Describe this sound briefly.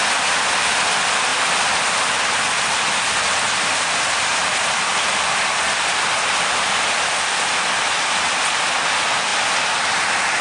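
Heavy rain pouring down steadily, a dense, even hiss.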